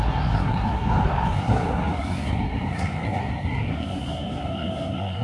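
Stockholm metro train running, heard from inside the carriage: a steady low rumble with a motor whine that slowly falls in pitch. A higher tone steps up about three and a half seconds in.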